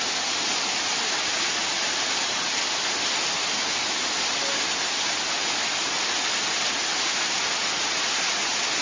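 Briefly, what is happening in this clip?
Waterfall cascading down a sloping rock face close by, a loud, steady rush of white water.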